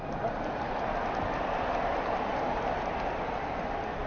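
Crowd applause and cheering, a dense steady roar with many claps, starting abruptly just after the start.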